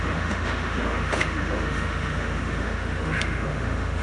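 Steady low outdoor rumble, with two brief clicks about two seconds apart.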